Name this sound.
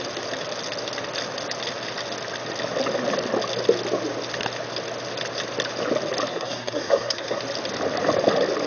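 scuba bubbles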